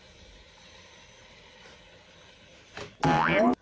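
A faint steady hum for about three seconds, then near the end a short, loud cry of surprise from a woman, an "oh!" that rises in pitch.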